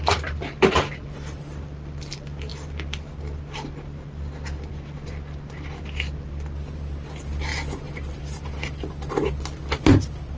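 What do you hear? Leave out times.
Crusty bread being cut on a restored Raadvad hand-lever bread slicer.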